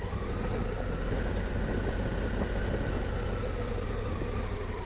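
Honda Africa Twin adventure motorcycle engine running at low speed, a steady low drone whose pitch rises a little and then eases back down.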